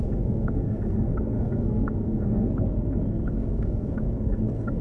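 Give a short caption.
Steady low road and tyre rumble inside a moving Hyundai Kona Hybrid.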